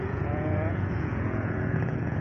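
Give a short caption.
A passing road vehicle's engine, getting steadily louder as it approaches.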